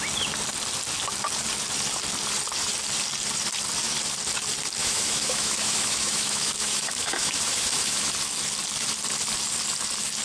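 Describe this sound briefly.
Chopped bacon sizzling in the small non-stick frying pan of a Trangia Mini alcohol stove: a steady, even frying sizzle broken by a few sharp clicks.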